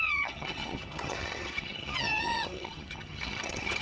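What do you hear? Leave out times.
Kittens meowing.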